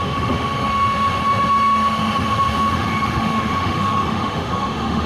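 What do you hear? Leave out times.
Freight train rolling through a station.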